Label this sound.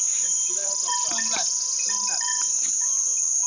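insects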